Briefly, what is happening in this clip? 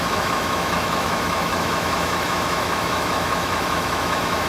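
Road vehicles idling: a steady low engine hum with a thin, steady high whine over it.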